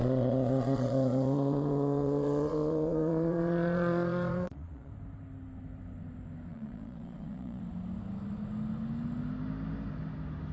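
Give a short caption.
Motorcycle engines passing one after another through a tight hairpin bend, the pitch dipping as each rider rolls off into the corner and rising again as they accelerate out.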